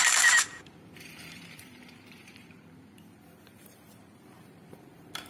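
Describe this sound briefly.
Small plastic toy train handled by hand.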